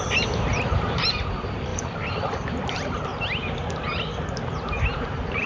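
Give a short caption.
Rural outdoor ambience of animal calls.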